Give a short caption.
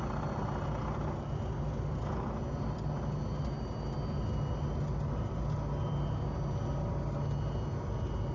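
Steady engine and propeller drone of a small single-engine propeller plane in flight.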